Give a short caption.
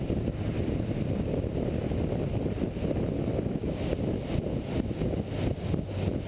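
Suzuki GS500 parallel-twin motorcycle being ridden at road speed: a steady, loud, low rumble of engine and wind buffeting the onboard camera's microphone.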